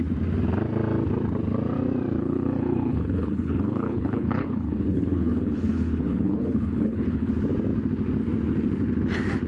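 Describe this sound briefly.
CFMoto 400NK's parallel-twin engine running through a loud aftermarket slip-on exhaust with no resonator, while riding.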